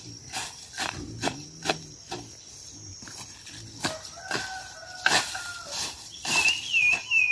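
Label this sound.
hoe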